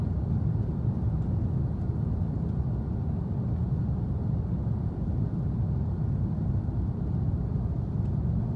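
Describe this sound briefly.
Airliner's jet engines at takeoff thrust with the wheels rumbling along the runway during the takeoff roll, heard inside the cabin: a loud, steady deep rumble.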